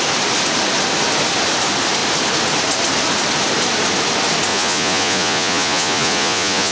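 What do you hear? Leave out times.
Peanut cleaning machine running: a steady, dense rattle of peanuts shaking across its metal screening trays and pouring from a chute, with many sharp little clicks.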